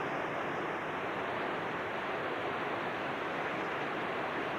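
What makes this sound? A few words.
rapids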